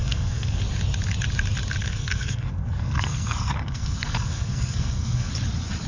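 Aerosol spray-paint can hissing as paint is sprayed, breaking off twice for a moment about halfway through, with a few short crackles over a steady low rumble.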